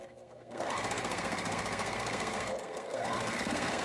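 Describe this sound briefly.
Juki sewing machine stitching a patchwork seam.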